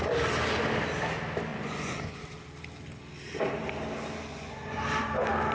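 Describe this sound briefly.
High-pressure washer wand blasting hot water and detergent against a semi tractor's cab side and steps.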